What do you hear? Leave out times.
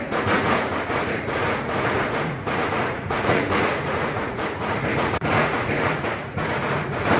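A string of firecrackers crackling continuously in dense, irregular rapid cracks, over the din of a crowd.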